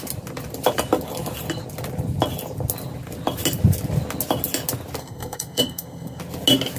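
Steel ladle stirring kadhi in a steel pot, clinking and scraping against the sides, with short metallic rings after several strikes. One clink, near the end, is much louder than the rest.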